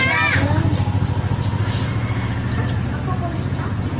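A steady low engine hum, gradually getting quieter, with a child's high-pitched shout about half a second in.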